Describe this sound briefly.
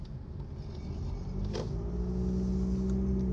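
Low, steady rumble of a running motor vehicle.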